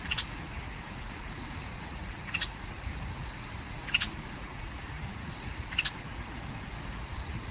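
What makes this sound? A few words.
bird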